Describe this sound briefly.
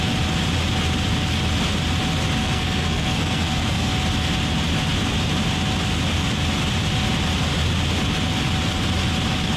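Gleaner S97 combine running steadily while harvesting corn: a continuous machinery drone with a low rumble and a steady whine.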